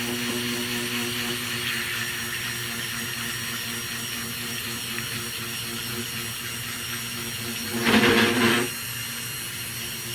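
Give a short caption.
Electric stick blender running steadily in a plastic bucket of soap oils, a constant motor hum.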